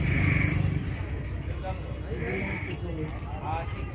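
Voices talking in the background, away from the microphone, over a low rumble that fades about a second in.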